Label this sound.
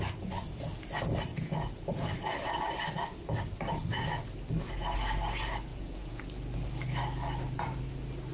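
spatula in wok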